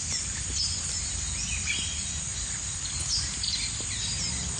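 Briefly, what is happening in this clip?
Outdoor ambience: crickets trilling steadily at a high pitch, with scattered short bird chirps and a low steady rumble underneath.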